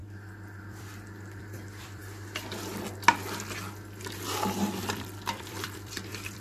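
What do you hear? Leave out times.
A spoon stirring minced beef and potato cubes in a metal cooking pot, with scattered scrapes and knocks against the pot over a steady low hum.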